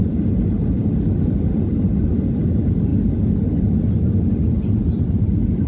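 Steady low rumble of cabin noise inside a Boeing 737-800 with CFM56-7B engines, heard from a window seat over the wing as the jet rolls along the ground.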